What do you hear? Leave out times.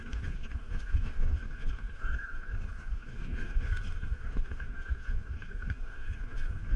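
Mountain bike rattling down a rough dirt singletrack, with a constant low rumble and wind buffeting the microphone.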